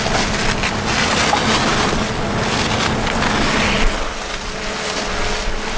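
Wind blowing on the microphone at a beach: a steady rushing noise that swells and dips in gusts, with a faint steady hum underneath.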